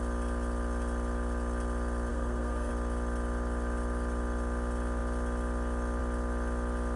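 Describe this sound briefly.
Air-ride compressor running steadily, filling the air tank of a newly wired AccuAir eLevel air suspension.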